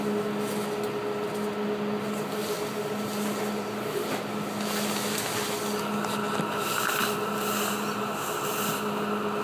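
Steady electrical hum of a standing Docklands Light Railway train's onboard equipment, heard from inside the front of the train, with a brief sharp click about seven seconds in.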